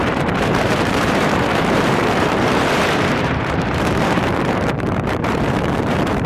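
Loud, steady wind noise on the microphone from a strong wind across the open bow of a container ship, setting in suddenly at the start.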